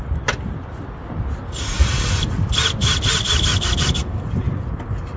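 Hand sawing through wood: a burst of quick back-and-forth strokes, about six or seven a second, starting about one and a half seconds in and lasting about two and a half seconds. A single sharp click comes just before.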